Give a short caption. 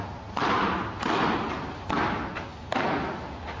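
Padel rally: the ball is struck back and forth by solid padel rackets in a quick run of sharp, echoing hits.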